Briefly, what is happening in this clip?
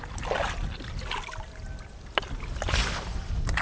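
Water splashing and sloshing irregularly as hands work through shallow, muddy water, with a run of separate splashes.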